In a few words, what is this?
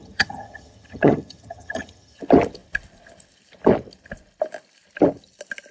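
swallowing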